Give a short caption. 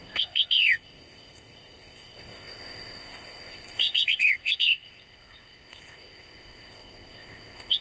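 Female red-whiskered bulbul calling in its cage.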